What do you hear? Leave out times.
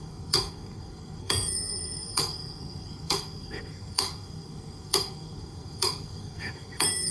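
Steady ticking, like a clock.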